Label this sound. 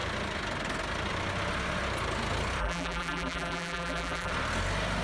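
tractor engine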